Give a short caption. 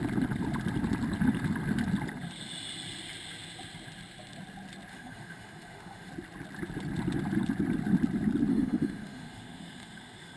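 Scuba diver breathing through a regulator underwater.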